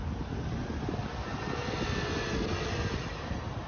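City street traffic noise: a steady low rumble with a rushing sound that swells around the middle and eases off toward the end.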